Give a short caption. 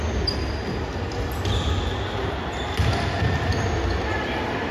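A basketball being bounced on a court floor during a youth game.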